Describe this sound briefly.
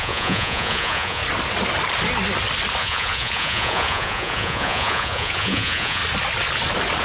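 Water and wind noise alongside a dragon boat under way, with the crew's paddles dipping and splashing in the water.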